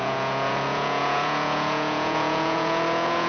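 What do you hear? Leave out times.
Race car engine heard from on board, held at high revs along the straight.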